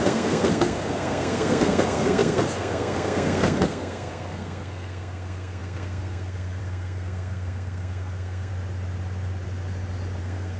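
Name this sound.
diesel train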